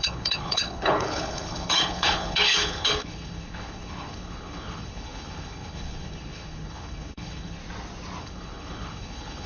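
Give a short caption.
Egg spätzle tipped from a ceramic bowl onto a hot stainless-steel teppanyaki plate greased with oil and butter.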